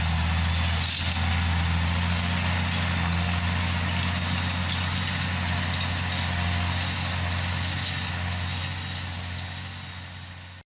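John Deere 6520's six-cylinder diesel engine running steadily as the tractor pulls a Revilla tine cultivator through the field, its low drone slowly fading as it moves away, with a few light clicks. The sound cuts off abruptly near the end.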